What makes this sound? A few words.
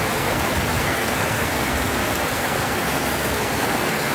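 rain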